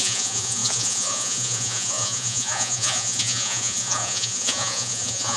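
Battered pork belly pieces deep-frying in hot oil in a wok, a steady sizzle, with a few light clicks of a metal spoon against the wire mesh strainer.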